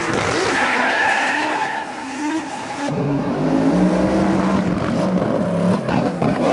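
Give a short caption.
Drift cars sliding at full throttle, their engines revving up and down in pitch over the hiss and squeal of spinning tyres. The sound changes abruptly several times as one car's run gives way to another's.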